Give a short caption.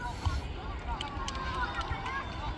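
Distant voices of players and onlookers calling out across a football pitch, over a low rumble of wind on the microphone.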